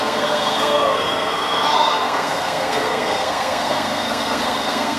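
Steady loud machinery noise of a steel fabrication shop, with a few short high squeals and whines over it.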